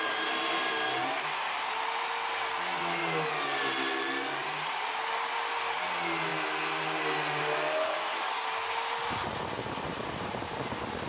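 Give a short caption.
Electric drill in a drill stand boring a hole through the hub of a pine wheel: a steady motor whine and the hiss of cutting, with the pitch dipping again and again as the bit bites into the wood under load.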